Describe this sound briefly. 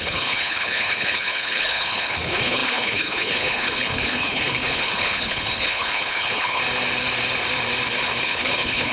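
Open 500cc winged sprint car's engine running hard at racing speed, heard on board. The engine pitch falls and rises again and again through the laps under heavy wind and track noise.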